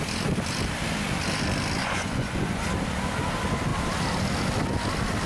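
Loud, steady rush of fast-flowing floodwater pouring across a road, with a motorcycle engine running close by.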